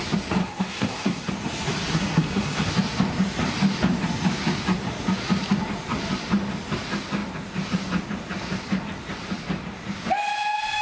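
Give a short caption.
Steam locomotive, a BR Standard Class 4MT tank engine, working through the station with a steady rhythmic chuff and hiss of steam.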